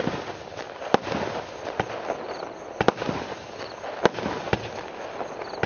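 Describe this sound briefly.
Consumer firework battery (multi-shot cake) firing shot after shot.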